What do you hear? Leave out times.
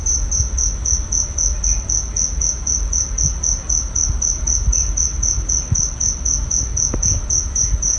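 Insects chirping in a steady, rapidly pulsing, high-pitched trill that never lets up, over a low rumble.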